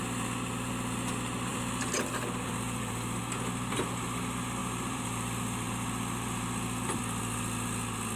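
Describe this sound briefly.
JCB 3DX backhoe loader's diesel engine running steadily as the backhoe digs, with a few sharp knocks of the bucket striking stones.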